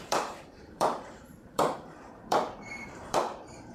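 A Dukes leather cricket ball bounced repeatedly on the face of a Ton Simo 54 willow cricket bat: about five sharp knocks, roughly one every three-quarters of a second, each dying away quickly.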